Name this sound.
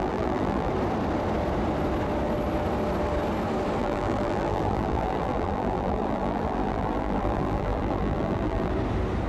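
train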